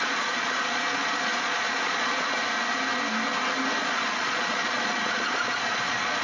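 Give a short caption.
Steady whirring noise with faint, steady high-pitched whines running through it, like a small motor or fan.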